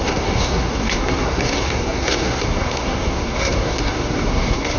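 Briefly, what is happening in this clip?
Scissors snipping through stiff crinoline backing fabric: faint, short snips at irregular intervals with quiet gaps between them.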